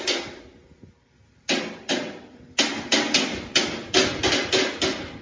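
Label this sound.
hammer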